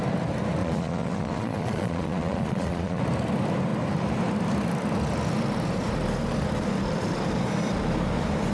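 Several racing kart engines running together, a steady blended drone without distinct revs or impacts.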